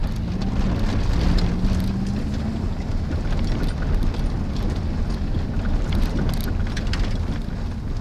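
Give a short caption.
Subaru Impreza WRX STi heard from inside the cabin, its turbocharged flat-four engine running under a steady low rumble of tyres on a gravel road. Small stones tick and ping against the car's underside throughout.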